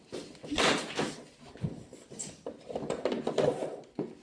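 Hockey sticks shooting pucks off a plastic shooting pad: a run of sharp cracks and clacks of stick blade on puck and pucks striking hard surfaces, ringing in a small room, the loudest crack about half a second in.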